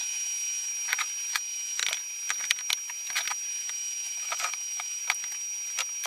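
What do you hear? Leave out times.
Electric welding arc on steel exhaust tube bends: a steady high hiss with a faint thin whine, broken by frequent irregular sharp crackles.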